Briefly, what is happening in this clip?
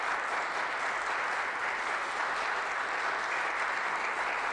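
Audience applauding.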